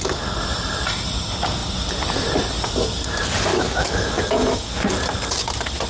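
A jack being worked to raise the front end of a UTV, heard as scattered light clicks, knocks and short scrapes with no steady rhythm.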